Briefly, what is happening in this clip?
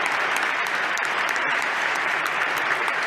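An audience applauding.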